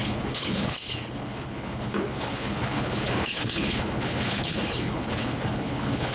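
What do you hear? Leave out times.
Heavy steel snow chains clinking and jangling in several short bursts as they are hauled over a rotary snowplow's tyre, with a steady low hum underneath.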